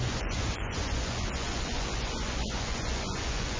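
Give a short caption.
Steady static hiss covering the whole recording at an even level, with no distinct sound over it.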